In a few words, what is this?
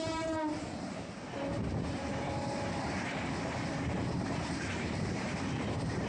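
passenger train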